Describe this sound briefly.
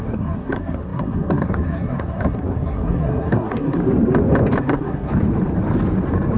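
Wind buffeting the microphone: a steady, rumbling rush of noise that swells and eases.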